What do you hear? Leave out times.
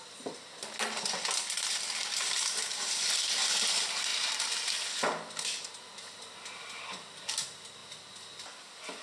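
Kitchen handling noises: baking paper rustling and crinkling, with scattered metal clicks and clinks.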